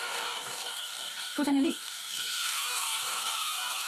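Chicken kebab pieces deep-frying in hot oil in a wok, a steady sizzle. A brief voice cuts in for a moment about one and a half seconds in.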